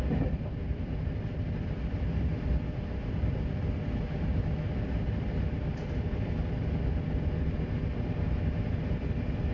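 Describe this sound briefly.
Interior noise of an RER B electric multiple-unit commuter train running at speed: a steady low rumble of wheels on rails heard inside the passenger car, with a few faint clacks.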